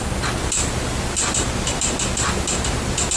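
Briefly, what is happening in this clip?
Irregular short, sharp clicks over a quiet room with a low hum.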